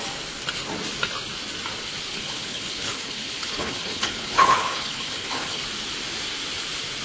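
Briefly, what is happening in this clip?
Plov rice and broth sizzling in a cast-iron kazan, with a metal skimmer scraping and tapping against the rice and pot as the rice is heaped into a mound for steaming.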